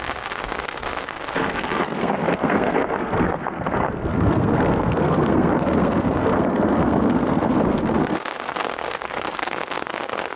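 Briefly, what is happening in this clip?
Heavy rain falling steadily.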